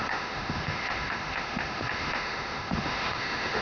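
A series of faint, irregular clicks from the tablet's volume-down button being pressed to step the recovery-menu highlight down.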